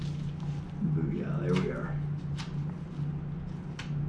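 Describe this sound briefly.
A knife cutting and peeling meat and sinew away from an elk hindquarter, making scattered short wet slicing and squishing sounds over a steady low hum.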